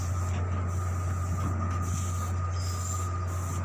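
Steady low machinery drone with a constant thin whine above it.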